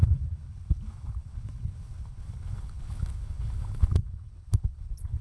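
Muffled, uneven low rumble of water movement heard from a camera underwater, with a few sharp clicks and knocks scattered through it.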